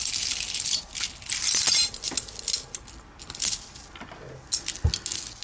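Metal necklace chains jingling and clinking as they are handled, a string of small sharp clinks with the loudest cluster about one and a half seconds in.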